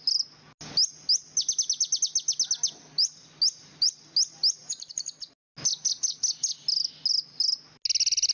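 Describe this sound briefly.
Small songbirds singing very fast, high-pitched trills of sharp repeated notes, the rapid 'tembakan' phrases of a bird-tutoring masteran recording, broken by short pauses.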